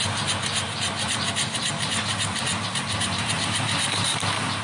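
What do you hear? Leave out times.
Hand pruning saw cutting through the woody roots of a bonsai with quick back-and-forth strokes.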